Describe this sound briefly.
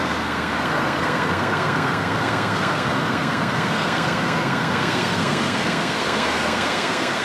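A ferry's engine running steadily as the ferry docks, a low hum under a rushing wash of water and wind.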